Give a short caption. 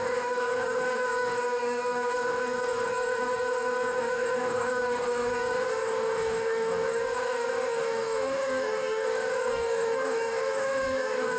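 FPV drone's electric motors and propellers whining steadily in flight, the pitch wavering slightly up and down as the throttle changes.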